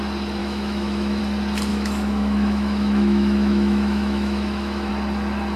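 A steady low drone held on one pitch, with an overtone above it that swells slightly about three seconds in, and a faint click about two seconds in.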